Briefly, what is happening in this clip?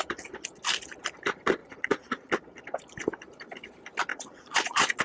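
Close-miked chewing of crispy fried chicken, a dense irregular run of crackly crunches and mouth clicks.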